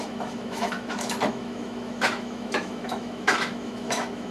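Irregular knocks and clinks of tools and objects being handled, about eight in a few seconds, over a steady low hum.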